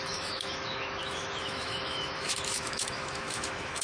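Stainless steel cutlery clicking and scraping as a fork is slid into the metal holder of a German Army cutlery set: a sharp click about half a second in, a quick run of clicks around two and a half to three seconds, and another click near the end.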